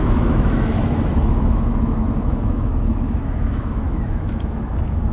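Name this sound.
vehicle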